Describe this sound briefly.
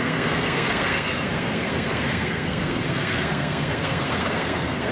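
Freight locomotive's air horn blowing two long blasts.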